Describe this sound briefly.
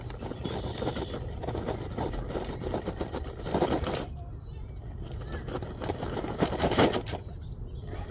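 RC rock crawler's rubber tyres scrabbling and scraping on rock as it climbs a steep boulder.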